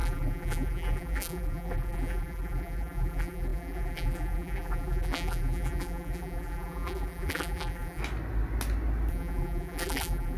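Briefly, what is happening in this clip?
Scattered light clicks and taps of multimeter test leads, alligator clips and a plastic USB tester being handled on a wooden tabletop, over a steady low hum.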